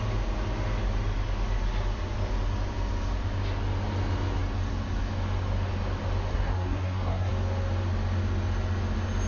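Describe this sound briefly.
LGMG CMT96 off-highway dump truck on the move, its diesel engine running with a steady deep drone. A faint high whine rises and falls in pitch over it.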